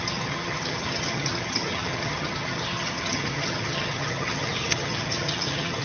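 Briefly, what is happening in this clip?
Hot oil sizzling steadily as battered chilli fritters (mirchi bajji) deep-fry, over a low steady hum.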